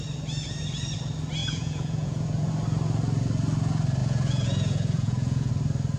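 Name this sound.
vehicle engine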